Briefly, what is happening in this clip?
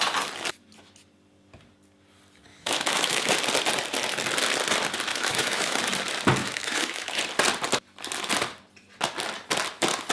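Plastic instant-noodle packets crinkling and rustling as a multipack is opened and the individual packets are pulled out and handled.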